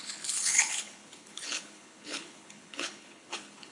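A bite into a firm, crunchy nectarine, then chewing the mouthful with a few short, fainter crunches.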